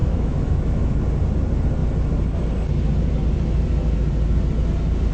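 A fishing boat's engine running steadily under way, a loud constant low drone, with water rushing along the hull.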